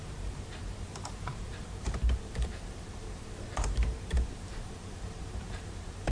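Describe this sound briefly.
Typing on a computer keyboard: irregular, uneven key clicks with pauses between short runs, a few strokes louder than the rest. A faint steady low hum runs underneath.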